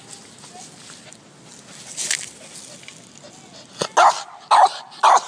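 Small dog barking three times in quick succession, sharp barks about half a second apart near the end, after a fainter short sound about two seconds in. The dog is barking defensively at ants in the lawn.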